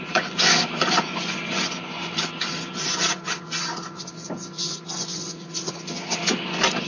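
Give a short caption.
Gloved hands wiping and rubbing an oven door's glass pane with a sponge.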